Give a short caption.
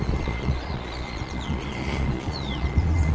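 Footsteps on a paved path with low rumbling wind on the microphone, and small birds chirping faintly in the background.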